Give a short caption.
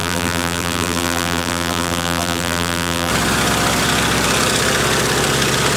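Lisunov Li-2's Shvetsov ASh-62IR nine-cylinder radial engine running steadily just after its first start of the season, propeller turning.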